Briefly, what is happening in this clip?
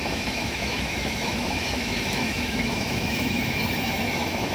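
Indian Railways express train of red LHB coaches passing close by at speed without stopping.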